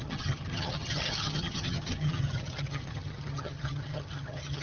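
Inside a moving car on a rain-soaked road: steady road and rain noise over a low engine rumble, swelling louder for a moment between one and a half and two and a half seconds in.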